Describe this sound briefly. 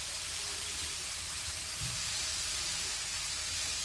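Shredded cabbage, carrot and onion sizzling in oil in a nonstick wok, a steady hiss, while a spatula stirs them.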